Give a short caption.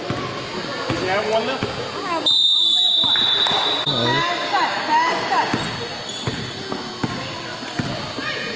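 Basketball being dribbled and bouncing on a hardwood gym floor during play, with shouting voices of players and spectators echoing in a large hall.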